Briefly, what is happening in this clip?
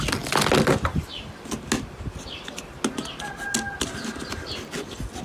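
Handling of old plastic mobile phones on a wooden table: irregular clicks and knocks as phones are picked up and set down and a back cover is taken off, with a few louder rustling bursts. Faint short high calls sound in the background.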